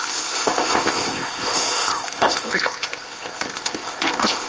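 Irregular splashes and knocks as a hooked black bass is brought to the side of a small fishing boat and landed by hand: the fish breaking the water beside the hull, with handling knocks on the boat. The sharpest splashes or knocks come about two seconds in and again near the end.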